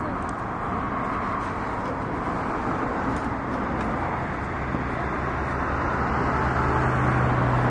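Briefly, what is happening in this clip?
Fireworks display heard from a distance over a steady background din like traffic.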